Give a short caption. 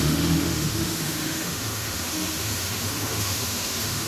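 Raw minced mutton sizzling steadily in hot oil in a steel kadai while a wooden spoon stirs it, with a low rumble underneath.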